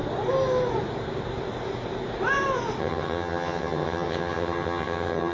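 A domestic cat giving three short meows, each rising then falling in pitch, spaced a couple of seconds apart.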